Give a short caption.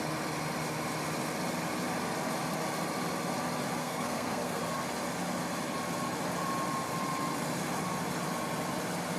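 Shantui SD16 crawler bulldozer working, its Weichai WD10 diesel engine running.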